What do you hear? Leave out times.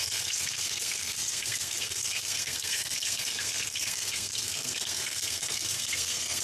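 Cooked khichuri sizzling in its pot on the stove: a steady hiss with fine crackles.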